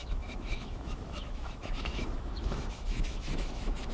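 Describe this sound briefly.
A cotton rag rubbed back and forth along a bare wooden axe handle, working linseed oil into the wood: soft, quick rubbing strokes.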